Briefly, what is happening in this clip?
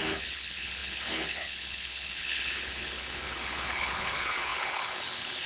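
Tormach CNC mill cutting 6061 aluminum with an end mill, under a steady hiss of air blast. The cut rings with several steady whining tones that shift and pulse as the tool engages.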